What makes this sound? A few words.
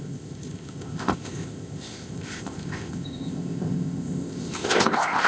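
water splashing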